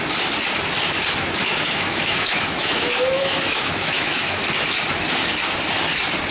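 Sridharan jacquard power loom weaving at full speed: a loud, steady mechanical clatter with a regular beat of about two strokes a second.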